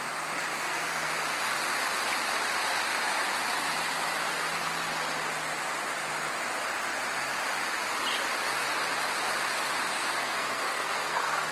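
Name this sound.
ambient noise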